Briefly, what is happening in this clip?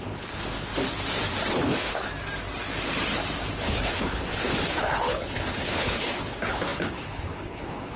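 Clear plastic bag rustling and crinkling in irregular swishes as it is pulled off an RC truck.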